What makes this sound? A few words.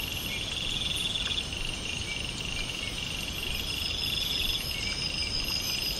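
cricket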